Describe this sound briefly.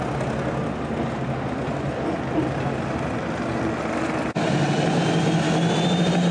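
Diesel semi truck pulling under full throttle.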